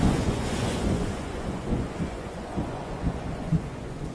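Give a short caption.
A sudden crash of thunder.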